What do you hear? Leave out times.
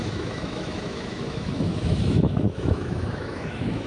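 Wind rumbling on the phone's microphone on an open ship's deck, with the steady distant running of a helicopter sitting on the deck far forward after dropping off the pilot.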